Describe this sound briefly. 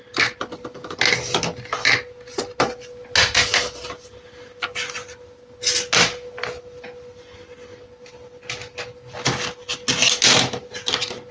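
Small plastic toy furniture pieces being handled and set down on a hard tabletop: a string of irregular clicks and knocks with quiet gaps between them, over a faint steady hum.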